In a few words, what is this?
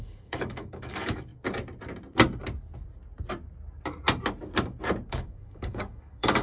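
wrench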